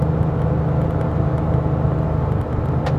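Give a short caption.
Porsche 996 GT2's twin-turbo flat-six heard from inside the cabin, over road and tyre noise.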